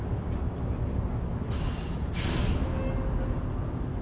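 A bus's air brakes releasing compressed air in two short hisses, a fraction of a second apart, about two seconds in. Underneath is a steady low rumble.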